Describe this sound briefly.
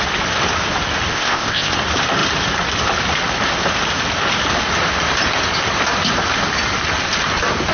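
Hailstorm: a steady hiss of heavy rain and hail, with frequent sharp cracks of hailstones striking.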